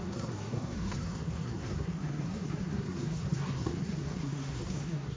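Steady low rumble of outdoor background noise, with a faint high hiss over it and a few faint clicks.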